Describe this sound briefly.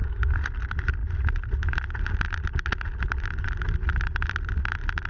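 Noise from a camera mounted on a bicycle ridden over snow: a loud, steady low rumble of wind on the microphone, with many small clicks and rattles from the bike and tyres throughout.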